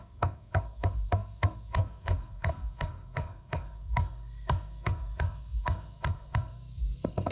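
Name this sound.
hammer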